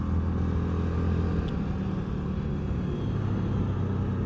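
Access Shade 850 Xtreme quad's engine running steadily while riding along at road speed; its low note eases slightly just under two seconds in.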